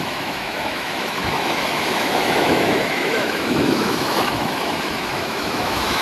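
Small waves washing onto a sandy beach, swelling and falling back a few times, with wind buffeting the microphone.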